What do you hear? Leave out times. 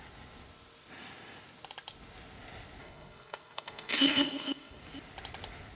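Computer mouse clicking in small clusters of a few clicks at a time.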